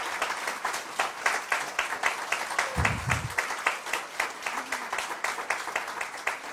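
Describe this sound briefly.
Audience applauding.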